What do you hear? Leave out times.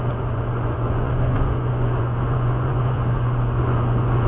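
A car at highway speed, about 110 km/h, heard from inside the cabin: a steady low drone of engine and tyres on asphalt, getting slightly louder as it speeds up.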